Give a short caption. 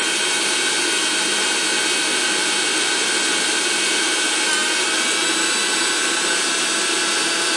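Prestige Regal 750 W mixer grinder running steadily with a high motor whine as it grinds roasted cumin seeds to powder in its small steel chutney jar.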